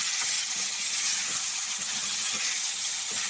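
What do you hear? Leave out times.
Mutton karahi sizzling steadily in its own separated oil in a wok, the gravy cooked down dry, while a wooden spoon stirs it and knocks lightly against the pan now and then.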